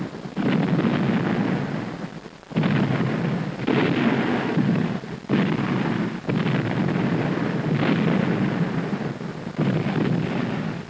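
A string of heavy explosions or artillery-like booms, one after another about every one to two seconds. Each starts suddenly and rumbles on before the next. The sound cuts off briefly just before the end.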